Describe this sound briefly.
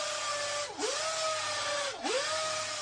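Rotary buffer with a wool pad cutting compound into automotive clear coat, its motor running with a steady whine.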